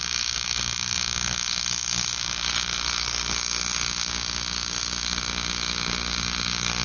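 OxyLift high-frequency facial wand running against the skin, a steady high hiss with irregular faint crackles as it gives small electric sparks while its glowing electrode is moved over the nose and chin.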